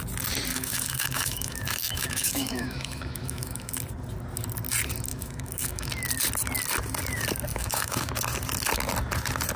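A foil baseball card pack wrapper being torn open and crinkled by hand, with the cards inside shuffled: an irregular run of sharp crackles and rustles, a few louder ones in the second half.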